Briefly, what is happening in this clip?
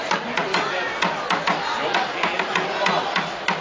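A dance track's steady beat.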